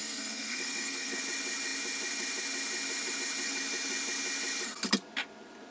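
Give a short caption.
Electric stand mixer running steadily, beating dry flour mixture into cake batter.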